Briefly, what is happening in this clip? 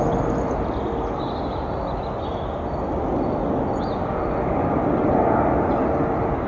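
Airbus A330-900 airliner's Rolls-Royce Trent 7000 turbofans on final approach with gear down: a low rumble and hiss that grows louder as the aircraft nears.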